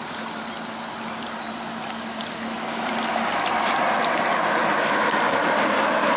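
Small waves lapping against the rocks of a lakeshore, growing louder about halfway through. A faint steady hum fades out around the same time.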